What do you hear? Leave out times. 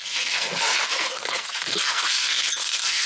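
Red 260Q latex modelling balloon being twisted and handled, the latex rubbing and squeaking under the fingers in repeated scratchy bursts.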